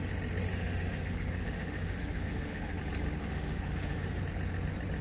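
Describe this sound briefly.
Diesel engine of a D60 crawler bulldozer running steadily.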